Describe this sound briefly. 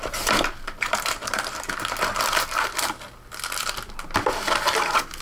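Foil trading-card pack wrappers crinkling as the packs are handled, with tearing as a pack is ripped open and sharp handling knocks.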